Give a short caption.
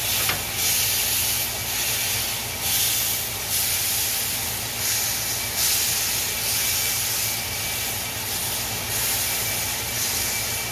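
Steak searing in a hot ridged grill pan, sizzling steadily, with a steady low rumble underneath; the meat is being browned on the outside after its sous-vide cook.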